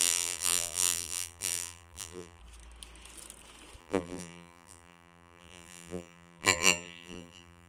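Wrapped chocolate candies crinkling and rustling as a handful is dropped into a cut-glass dish, followed by scattered clinks and a few sharp knocks of glass dishes on the countertop, the loudest two close together near the end.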